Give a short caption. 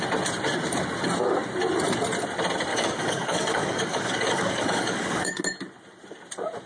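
San Francisco cable car running along its track: a steady rumble and hum from the wheels and the cable slot, with many scattered clicks and clacks.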